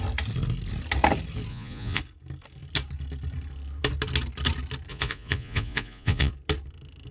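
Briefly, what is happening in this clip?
Two Beyblade Burst spinning tops, one of them a light-up Fire Rip Fornious, knocking and grinding against each other in a plastic stadium: an irregular run of sharp plastic clicks and clacks over a low hum.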